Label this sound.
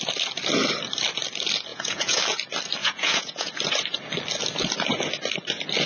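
plastic sheet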